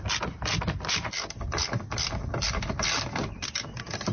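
Hand ratchet clicking in short, uneven strokes as it backs out a T30 Torx screw that secures a 2003 VW Polo's door mirror.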